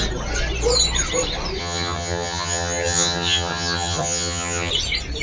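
Many small caged songbirds chirping together, with short high chirps and whistles overlapping densely.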